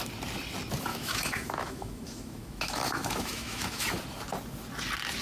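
Pages of a picture book being handled and turned by hand: a few soft, scattered papery rustles and light taps.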